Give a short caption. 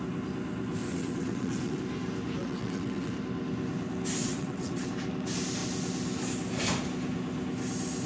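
Inside a moving suburban electric train: a steady motor hum over running noise, with a few short knocks and rattles.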